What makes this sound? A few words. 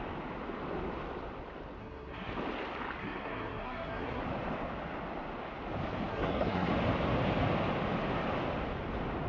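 ocean waves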